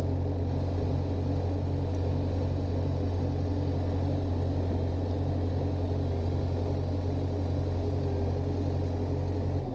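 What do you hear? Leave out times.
Small crawler dozer's diesel engine running, heard from the operator's seat.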